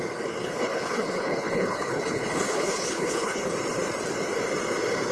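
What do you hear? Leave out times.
Burger patties sizzling on a cast iron pan over a gas camping burner.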